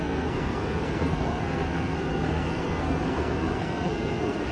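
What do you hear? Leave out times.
Busan Metro 1000-series subway car running between stations, heard from inside the car: a steady rumble of wheels on rail with a faint whine from its Toshiba permanent-magnet traction motors.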